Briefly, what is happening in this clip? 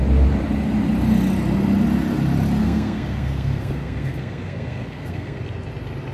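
Street traffic.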